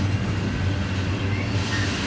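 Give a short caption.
Double-stack intermodal freight train's container well cars rolling past at close range: a steady low rumble of steel wheels on the rails.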